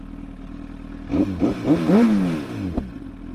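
Honda CBR1000RR inline-four engine idling, with one throttle blip about a second in that rises and falls back to idle.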